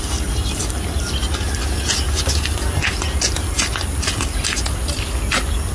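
Young goats eating grass from a child's hand: irregular crisp crunching and snapping of grass stems, with one sharper snap about three seconds in, over a low steady rumble.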